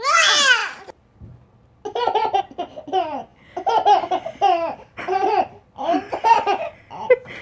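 A toddler's short high-pitched wail, then a baby laughing in a string of belly-laugh bursts, each about a second long.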